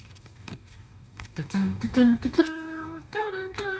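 A man humming a short tune of held notes, starting about one and a half seconds in and stepping up in pitch, over soft clicks of trading cards being flicked through his fingers.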